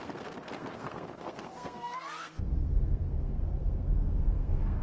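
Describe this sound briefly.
A car driving with wind buffeting a camera mounted on its roof, along with road and traffic noise.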